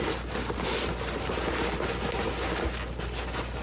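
Cotton fabric rustling as a lined fabric bag is handled and pulled about, with a couple of light clicks a little past the middle.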